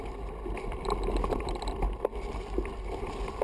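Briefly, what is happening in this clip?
Mountain bike descending a rough dirt forest trail: a steady rushing rumble of tyres on the ground, with frequent sharp rattles and knocks from the bike over roots and stones.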